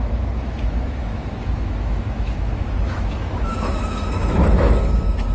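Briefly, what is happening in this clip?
A train passing nearby.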